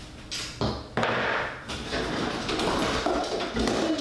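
Small items being picked up and set down on a bathroom counter, with several sharp clicks and knocks in the first second and a short rushing noise just after.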